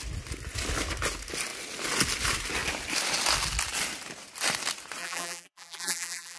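Footsteps crunching and rustling through dry leaf litter and undergrowth, an irregular crackle, cut off briefly by a moment of silence near the end.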